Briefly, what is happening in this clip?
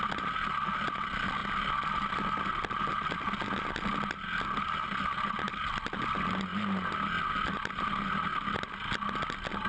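Dirt bike engine running on a rocky trail, with constant knocks and rattles from the rocks under the wheels.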